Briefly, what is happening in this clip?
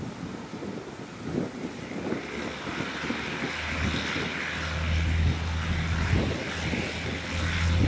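Cessna 172 light aircraft's piston engine and propeller at full takeoff power during a grass-runway takeoff.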